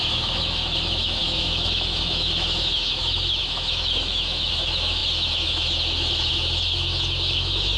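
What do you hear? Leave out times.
A large flock of young native aseel chicks peeping all together in a brooder shed, a dense, steady chorus of high overlapping cheeps with a low steady hum underneath.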